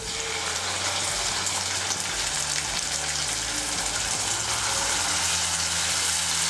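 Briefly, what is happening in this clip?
Marinated chicken leg pieces going into hot oil in a kadhai.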